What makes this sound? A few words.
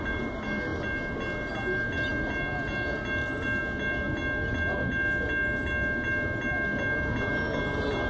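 crossing bell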